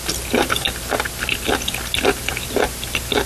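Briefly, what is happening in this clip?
A person chewing raw sea cucumber close to the microphone.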